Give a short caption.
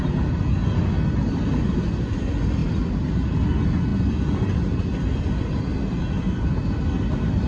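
Grain train's covered hopper cars rolling past steadily: a continuous low rumble of steel wheels on rail.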